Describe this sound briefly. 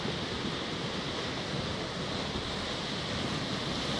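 Rough sea surging and breaking against a seawall and rocks: a continuous rush of churning water. Wind buffets the microphone with a low rumble, and there are a few louder gusts or splashes.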